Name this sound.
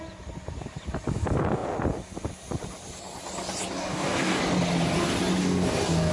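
diesel train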